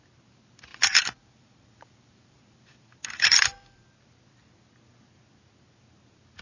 Sound effects > Other mechanisms, engines, machines
Glock17 Slide
Racking and releasing a Glock 17's slide. GLOCK 17 SLIDE